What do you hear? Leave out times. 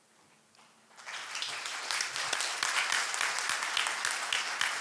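Audience applauding.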